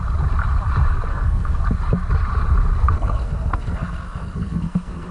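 Water rushing and splashing along a moving outrigger boat's hull and bamboo outrigger, with heavy wind rumble on the microphone and a few light knocks; it grows quieter over the last two seconds.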